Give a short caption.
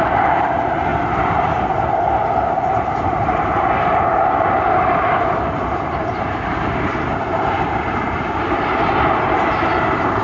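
AV-8B Harrier's Pegasus turbofan running loud and steady as the jet hovers, with steady jet noise that swells and eases slowly.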